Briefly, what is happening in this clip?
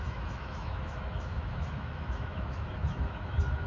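Outdoor ambience.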